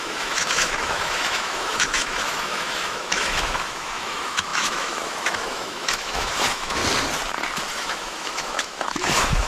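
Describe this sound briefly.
Cross-country skis gliding and scraping over a groomed snow trail, a steady hiss broken by irregular clicks of ski poles planting, with low rumbles of wind on the microphone.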